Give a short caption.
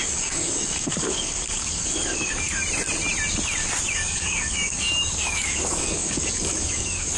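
Steady high-pitched insect chorus.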